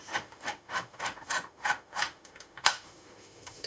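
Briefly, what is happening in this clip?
A hand tool clicking and scraping against the metal chassis of a vintage valve radio.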